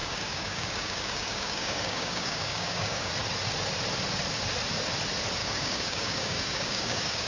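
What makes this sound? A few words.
toy train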